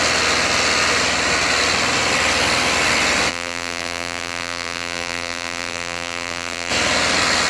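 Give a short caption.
Diesel engines of a New Holland Dabung 85 (four-cylinder) and a Ford 4610 (three-cylinder) tractor running steadily and loudly under load, hauling a fully loaded sugarcane trolley.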